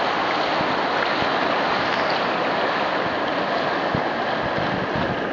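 River rapids: fast water rushing steadily over boulders, with no breaks.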